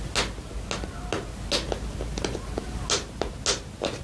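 The little protective seal being peeled off a moisturising face mask's container: a string of sharp, irregular crackles and clicks, about a dozen in all.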